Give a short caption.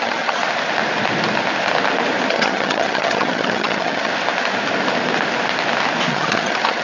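Rain falling steadily, with many sharp drips throughout.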